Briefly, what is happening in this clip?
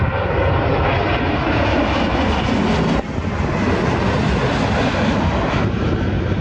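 Jet engines of a Boeing 777-200ER on final approach passing low overhead.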